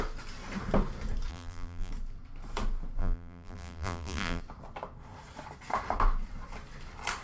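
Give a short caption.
Hands opening a sealed cardboard hockey card box.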